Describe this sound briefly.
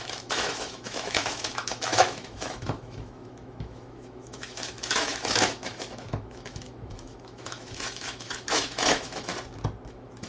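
Trading cards being thumbed through one by one in the hands.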